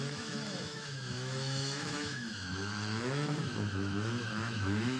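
Sport motorcycle engine revving hard, its pitch rising and falling over and over, as the rear tyre spins on the asphalt in a smoky burnout.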